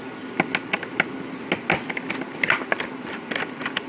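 Irregular sharp clicks and ticks from a screwdriver loosening the screws in the plastic underside of an HP Pavilion dv6 laptop. The two loudest clicks come about two seconds in and a little under three seconds in.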